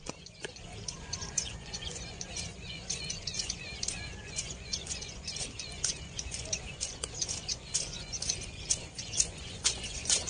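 Footsteps on a rough asphalt road, faint at first and growing louder near the end as the walker comes up close. Birds chirp in the background.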